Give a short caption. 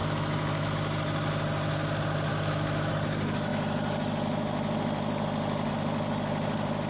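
Diesel engine of a yellow earthmoving machine running steadily at close range, a loud, even drone.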